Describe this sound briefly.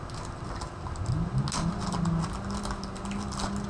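Light clicks and rustles of craft supplies being handled on a table.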